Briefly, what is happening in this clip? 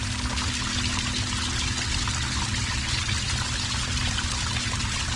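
Small cascade of water pouring steadily onto sand, an even splashing trickle with no pauses.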